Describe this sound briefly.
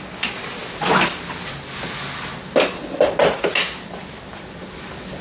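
Sharp plastic-and-metal clicks and light knocks as a stroller with its infant car seat and a bassinet are handled.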